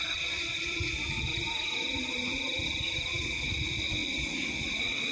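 Steady night-time insect chorus, a continuous high trilling, with soft low thumps of footsteps underneath.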